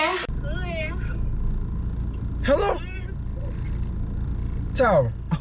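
Car cabin rumble of the engine and road while driving, steady under a few short voice sounds that slide up and down in pitch.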